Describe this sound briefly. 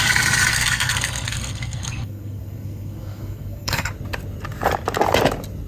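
Toy trucks being handled.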